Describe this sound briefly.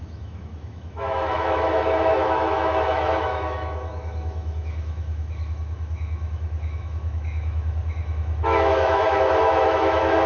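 Diesel locomotive air horn sounding long, long, short, long over the low rumble of the engine: the standard grade-crossing warning. The train's running noise grows as it draws near.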